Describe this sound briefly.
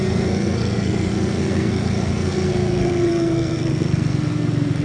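The Clinton gasoline engine of a 1952 AirCaps Sit'n Cut riding lawnmower runs steadily while mowing.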